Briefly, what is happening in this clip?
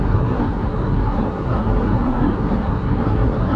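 Steady road noise of a car driving at highway speed, tyre and engine rumble with wind, heard from inside the cabin.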